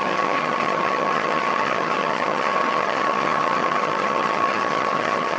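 Steady machine hum: a constant high whine over an even hiss, without change.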